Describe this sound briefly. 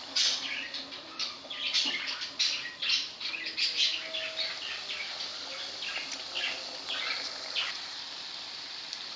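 Hot oil sizzling around pieces of dough frying in a pan.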